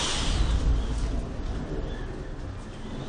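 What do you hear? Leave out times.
Tornado wind blowing hard against a house, heard from inside as a steady rumble and hiss.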